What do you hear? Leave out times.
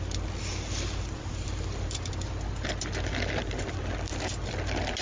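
Metal tongs clicking and scraping on a wire grill basket as chicken is turned over charcoal.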